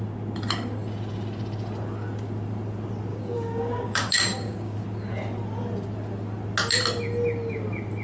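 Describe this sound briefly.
A spoon clinks sharply a few times as seasoning is sprinkled from a small glass.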